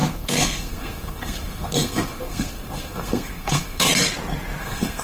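A serving spoon stirring a wet mix of chickpeas, chopped potato, cucumber and tomato in a glass bowl. There are soft scrapes and a handful of irregular knocks against the glass, the loudest about four seconds in.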